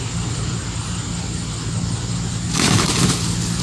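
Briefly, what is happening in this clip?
Roosters fighting.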